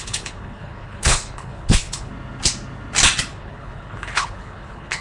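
Airsoft pistol firing about seven sharp shots at uneven intervals, the loudest in the first few seconds, after a quick run of small mechanical clicks from the gun at the start.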